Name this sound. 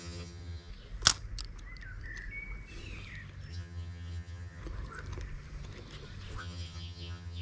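ambience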